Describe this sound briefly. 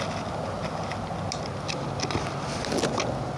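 Small hard plastic clicks and snaps as the parts of a Victory Valkyrie Beyblade Burst top are fitted together by hand, irregular.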